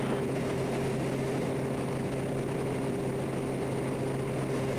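Quest Kodiak 100's single PT6A turboprop engine and propeller running steadily on final approach, heard inside the cockpit as an even drone with a constant low hum.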